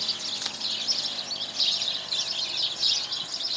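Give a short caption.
Many small birds chirping and twittering in a dense, continuous chorus.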